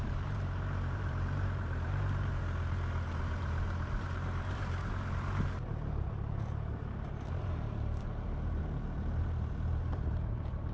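Campervan driving slowly over a sandy dirt track: its engine runs with a steady low rumble, mixed with the noise of the tyres rolling over sand. About five and a half seconds in, the sound turns abruptly duller.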